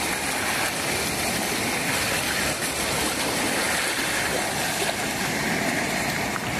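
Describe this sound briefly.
Small ocean waves breaking and washing up a sandy beach: a steady hiss of surf and foam that swells and eases gently.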